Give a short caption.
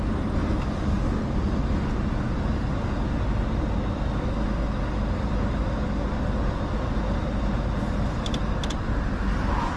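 Mercedes-Benz Actros L truck on the move: a steady diesel engine hum and road rumble, with a few brief swells of extra noise now and then.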